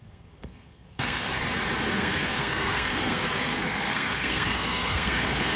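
Handheld hair dryer blowing on wet hair: a steady, loud airflow hiss that switches on suddenly about half a second in and cuts off just before the end.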